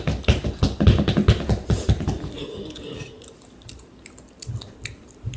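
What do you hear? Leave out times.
Hot Cheetos being chewed.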